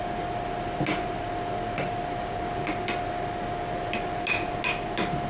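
A spoon clinking against a glass bowl as thick slime mix is stirred: about eight light, irregular taps, the loudest two near the end, over a steady faint hum.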